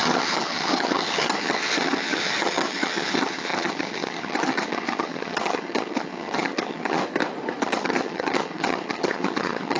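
Aerial fireworks display: a rapid, irregular barrage of shells bursting in sharp bangs, several a second, over a continuous crackle.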